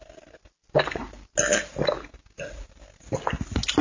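A person drinking cream soda from a glass: a few quiet sips and swallows, starting about a second in.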